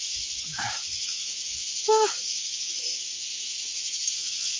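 Steady high-pitched insect chorus. A short voice sound comes about a second in, and a louder one about two seconds in.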